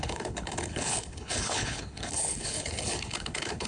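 Scissors cutting through a sheet of patterned paper: a run of faint, irregular snips with the paper rasping against the blades.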